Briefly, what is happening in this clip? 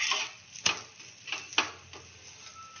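Flat steel spatula clinking and scraping on an iron tawa as a thepla is pressed and turned: about a dozen sharp, irregular knocks, some with a short sizzle of oil after them.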